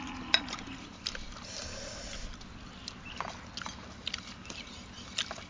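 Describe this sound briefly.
A run of small, irregular clicks and taps, over a faint steady low hum.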